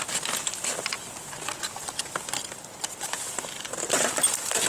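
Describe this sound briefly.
Ice axes and crampon front points striking into waterfall ice: irregular chopping, crunching impacts.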